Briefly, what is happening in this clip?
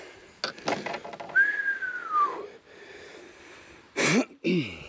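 A man whistles one long falling note of amazement.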